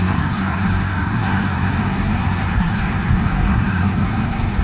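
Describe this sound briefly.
Combine harvester engine running with a steady, even low hum.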